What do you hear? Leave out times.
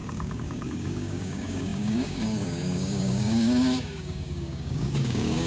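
Yamaha PW80 small two-stroke dirt bike engine being ridden, revving up and down again and again, its pitch rising and falling with the throttle and its loudness swelling and fading as the bike moves about.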